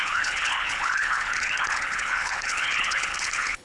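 A dense bed of small chirps and crackle with scattered sharp clicks, like a natural chorus. It cuts off abruptly just before the end.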